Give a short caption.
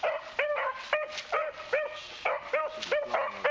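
Beagles giving tongue while working a scent.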